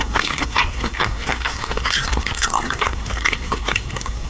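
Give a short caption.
Close-miked chewing and mouth sounds of eating king crab meat with Alfredo sauce: many quick, irregular clicks throughout, over a low steady hum.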